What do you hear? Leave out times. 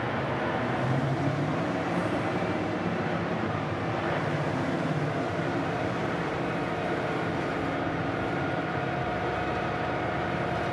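Class 55 Deltic locomotive's two Napier Deltic two-stroke opposed-piston diesel engines running steadily, heard from inside the cab as it moves along the line.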